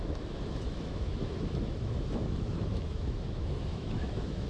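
Steady wind buffeting the microphone, with the wash of surf on the rocks behind it.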